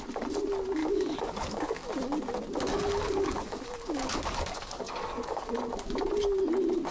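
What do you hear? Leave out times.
A flock of racing pigeons cooing over one another without pause, with frequent sharp clicks of beaks pecking grain from a feeder.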